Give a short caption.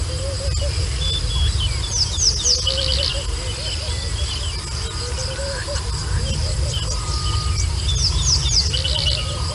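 Bush ambience: a steady high-pitched insect drone.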